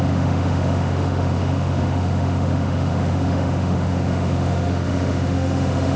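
Boat engine running steadily: a constant low drone.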